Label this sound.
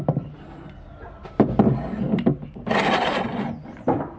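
pipe clamps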